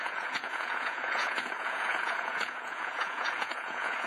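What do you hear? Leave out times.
Live-steam Roundhouse Millie model locomotive running on garden railway track: a steady hiss of steam with rapid clicking and clatter.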